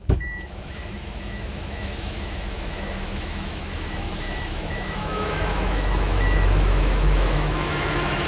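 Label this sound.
road traffic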